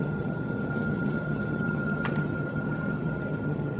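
A steady high-pitched electrical whine over a low hum, with a couple of faint ticks from a marker writing on a whiteboard.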